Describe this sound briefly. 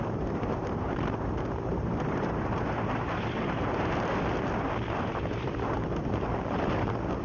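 Wind rushing over the microphone on a moving motorcycle, with the motorcycle's engine and road noise running steadily underneath.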